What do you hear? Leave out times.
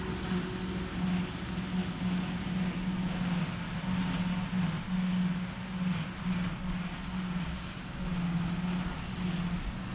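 Claas Jaguar 950 forage harvester running under load as it chops grass, its engine and chopper making a loud, steady drone with a slight pulsing. The Fendt tractor pulling the silage wagon runs alongside it.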